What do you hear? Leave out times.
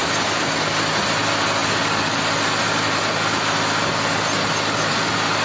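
Ford 3600 tractor's three-cylinder engine running steadily under the driver's seat as the tractor drives flat out on the road.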